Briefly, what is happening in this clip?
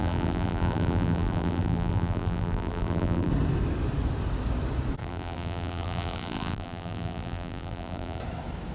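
Road traffic going past.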